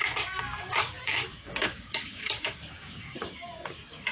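Sharp metallic clicks and taps of a small metal tool working the screw and breaker-point (platinum) contacts of a homemade fish shocker's ignition-coil unit. Irregular, several a second, thinning out a little past halfway.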